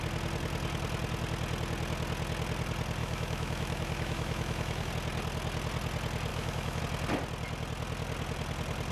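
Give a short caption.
Case VAC tractor's four-cylinder gasoline engine idling steadily.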